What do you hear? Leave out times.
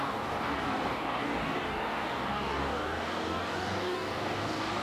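Coach bus driving off.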